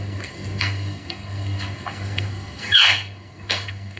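Alexandrine parakeet giving one short, loud squawk that falls sharply in pitch about three seconds in, with faint scattered clicks around it.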